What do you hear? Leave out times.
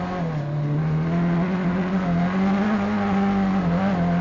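Suzuki Hayabusa motorcycle engine of a Sierra Cars RX3 crosskart buggy running hard, its pitch rising and falling as the throttle is worked.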